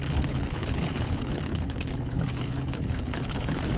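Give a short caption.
Heavy rain drumming on a car's roof and windshield, heard from inside the car.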